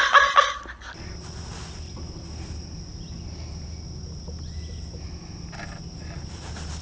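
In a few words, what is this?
laughter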